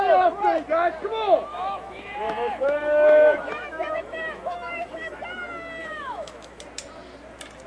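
Several distant voices shouting and calling out over one another on a soccer pitch while a corner kick is set up. The calls die away about six and a half seconds in.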